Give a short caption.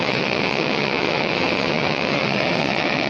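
Steady, even rushing of the Barehipani waterfall, a tall multi-strand fall, as a constant hiss.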